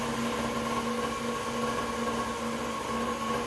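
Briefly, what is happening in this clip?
Small engine of a mini kids' ATV on a chassis dyno, blipped up in about seven short revs with rising pitch.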